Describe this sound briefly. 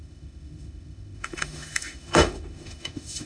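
Hands handling small parts and tools on a workbench: scattered light clicks and taps.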